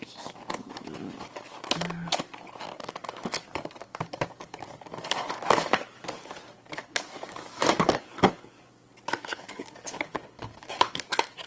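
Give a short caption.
Cardboard box and plastic packaging being handled and opened: irregular crinkling and rustling with many sharp clicks and taps.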